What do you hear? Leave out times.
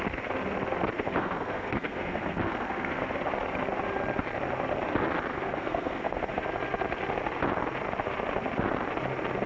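Several horses galloping: a dense, continuous clatter of hoofbeats, with a few louder sharp cracks standing out now and then.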